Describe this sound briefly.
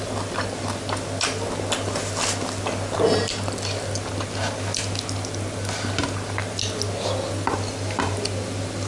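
Close-miked eating with the fingers: many sharp wet clicks and smacks of chewing fish and rice, and fingers squishing curry and rice on a paper plate, over a steady low hum.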